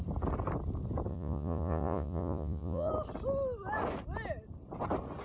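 Wind buffeting the phone's microphone in a loud, continuous low rumble. About three seconds in, a few short wordless vocal sounds rise and fall in pitch over it.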